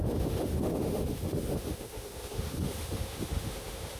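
Low, irregular rumble of wind buffeting a phone microphone, loudest in the first two seconds and easing off after.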